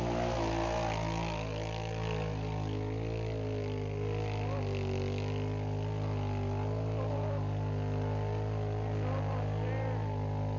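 Loud engine running hard at steady high revs, its pitch wavering slightly.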